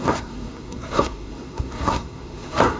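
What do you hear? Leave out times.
Kitchen knife chopping carrots on a cutting board.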